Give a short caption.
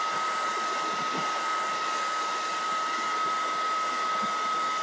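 Handheld hot-air dryer blowing steadily, a rush of air with a steady high whine, drying freshly applied chalk ink on a terry cloth bib.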